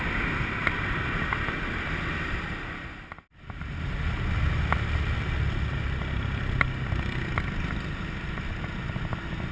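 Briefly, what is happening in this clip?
Honda scooter in motion, heard from a handlebar-mounted camera: a steady rush of wind buffeting the microphone over the rumble of the ride, with frequent sharp ticks.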